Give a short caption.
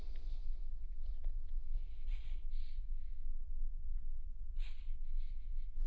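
A deep, steady low drone.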